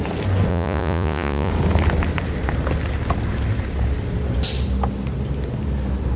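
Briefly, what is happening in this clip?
Steady low rumble of wind and road noise on a camera rig mounted on a moving bicycle, with scattered rattling clicks.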